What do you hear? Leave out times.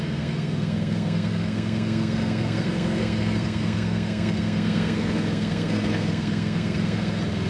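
2022 Ducati Streetfighter V4S's 1103 cc V4 engine running at low revs while the bike cruises slowly, the engine note shifting in pitch a few times as the revs change.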